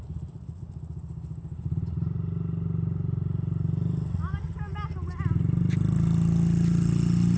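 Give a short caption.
A Honda 50cc dirt bike's small single-cylinder four-stroke engine runs as it is ridden.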